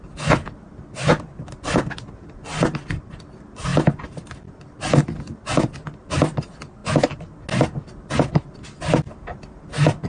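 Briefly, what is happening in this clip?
Knife slicing through whole eggplants onto a wooden cutting board.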